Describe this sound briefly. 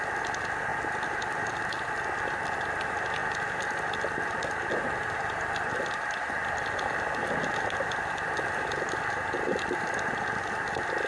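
Underwater coral-reef ambience: a steady hiss with a constant irregular crackle of sharp clicks, typical of snapping shrimp on a reef.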